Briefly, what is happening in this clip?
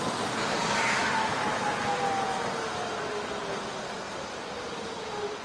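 Hiroshima Electric Railway 3800-series articulated tram passing and slowing for a stop.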